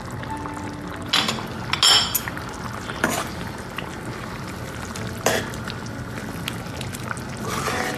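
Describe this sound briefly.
Metal spoon clinking against a kadai pan a few times, sharp and short.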